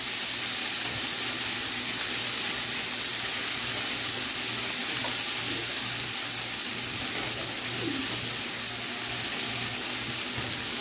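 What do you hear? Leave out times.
Sausage, onions and freshly added diced tomatoes and celery sizzling in a hot non-stick frying pan, stirred with a plastic spatula. The sizzle swells as the wet vegetables hit the pan.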